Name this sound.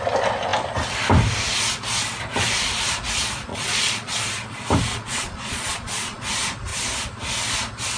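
sanding block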